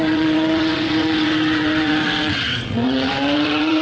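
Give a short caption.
BMW drift car's engine revving hard and held at high revs, over continuous tyre squeal and skidding.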